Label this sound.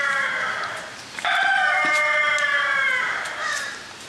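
rooster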